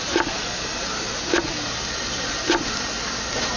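Large chef's knife slicing down through boiled pig's trotters and knocking on a wooden cutting board: four evenly spaced chops, a little over a second apart.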